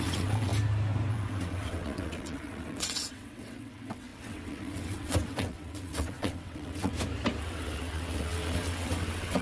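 A cleaver chopping through a crisp fried martabak telur onto a wooden cutting board: a series of sharp chops in the middle. A low engine hum sits under it at the start and again near the end.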